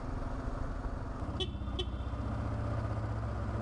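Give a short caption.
Kawasaki KLR650S single-cylinder engine running steadily while the bike is ridden.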